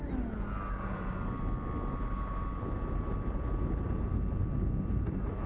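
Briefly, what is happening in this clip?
Radio-controlled floatplane's motor running steadily, with heavy wind rush on the onboard camera's microphone.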